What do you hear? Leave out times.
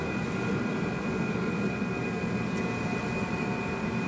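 Steady blowing rush and fan whine of a handheld electric heat gun running, warming the carbon-fibre spoiler as it is fitted, with a forced-air space heater running in the same workshop.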